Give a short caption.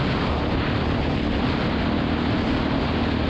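Single-cylinder dirt bike engine running at a steady pull under a rider, mixed with heavy wind rush over the camera microphone.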